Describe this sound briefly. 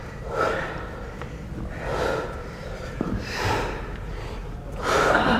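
Heavy, effortful breathing of people holding a hip-dip plank.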